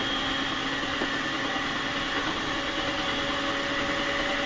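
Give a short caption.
JR East 701 series 5500-subseries electric train running, its traction-motor whine climbing slowly in pitch as the train gathers speed, over steady wheel and rail noise.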